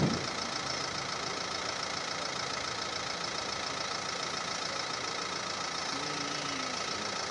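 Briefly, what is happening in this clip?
Jet engine running at idle.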